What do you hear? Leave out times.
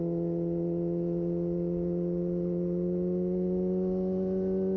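Kawasaki ZX-25R's 250 cc inline-four running hard through a DX Generation Pro Race exhaust, holding a steady high note that climbs slowly as the bike gathers speed in one gear. Wind rumble on the camera underneath.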